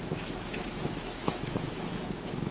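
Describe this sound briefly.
Young orange-and-white cat purring, a faint, steady low purr, with a few soft clicks as it licks its paw.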